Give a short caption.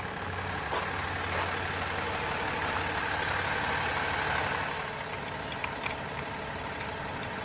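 Peterbilt 337 medium-duty diesel truck idling steadily, with a low hum throughout.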